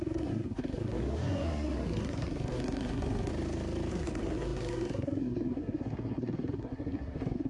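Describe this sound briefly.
Yamaha Raptor 700 quad's single-cylinder four-stroke engine under riding throttle.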